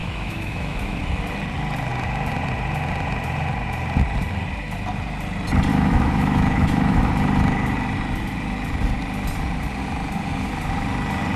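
Electric food processor running steadily, blitzing a thick chickpea and vegetarian-mince patty mixture: a motor hum with a constant whine, growing louder and fuller about five and a half seconds in.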